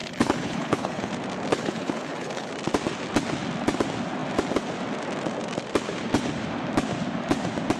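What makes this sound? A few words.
fireworks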